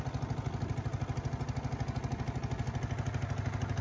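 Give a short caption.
A small wooden river boat's engine running steadily under way.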